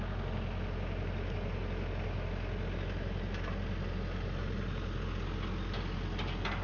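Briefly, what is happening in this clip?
Tractor engine idling steadily.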